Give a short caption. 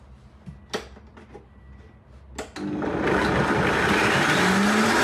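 Countertop blender grinding pistachios into a liquid dressing. A few knocks and clicks from handling the jar and lid come first.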